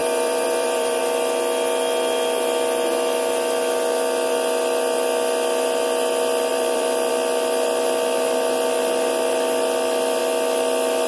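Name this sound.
electrical hum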